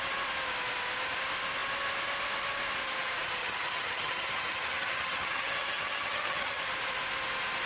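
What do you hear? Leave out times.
A 3-inch micro quadcopter's HGLRC 1104 7500kv brushless motors with Gemfan 3018 two-blade props whine steadily over a hiss.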